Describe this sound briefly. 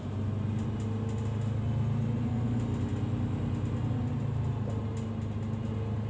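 City bus engine and drivetrain heard from inside the passenger cabin while the bus drives along.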